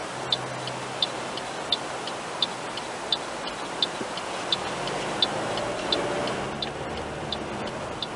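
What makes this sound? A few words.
turn signal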